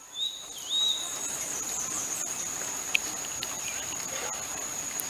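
A steady high-pitched insect trill over rural outdoor background noise, with a bird giving a short wavering whistle about half a second in.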